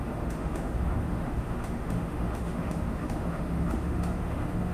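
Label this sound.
computer mouse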